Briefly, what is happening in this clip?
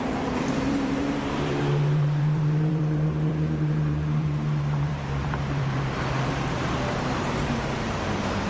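Sports car engines in city street traffic over a constant haze of traffic noise.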